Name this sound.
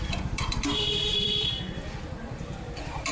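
dish mount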